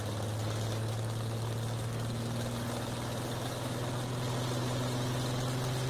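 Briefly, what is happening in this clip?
Rolls-Royce Griffon Mk 58 V12 aero engine, 36.7 litre, running on a test trailer with its propeller turning.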